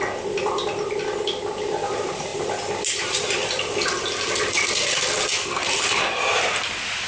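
Water bubbling in a tall glass bong as smoke is drawn through it: steady and pitched for about three seconds, then rougher and noisier after a sharp click.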